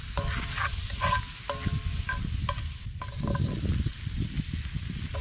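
Whole carrots being laid into hot melted butter in a cast-iron skillet, the butter sizzling, with scattered clicks and knocks as the carrots are set down in the pan.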